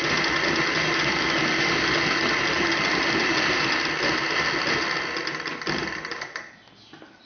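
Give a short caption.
Motor-driven Ralson sewing machine running steadily as it stitches through cloth.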